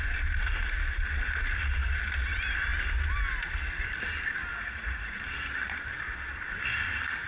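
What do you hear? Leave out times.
Ice skate blades scraping and swishing over rough outdoor ice.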